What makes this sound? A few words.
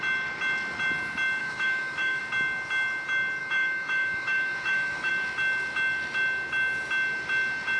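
crossing bell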